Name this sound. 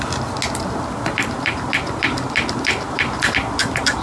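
plastic bottle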